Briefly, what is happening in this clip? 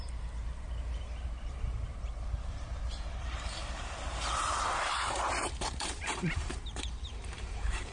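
A hobby-grade RC buggy with a high-kv brushless motor at full speed.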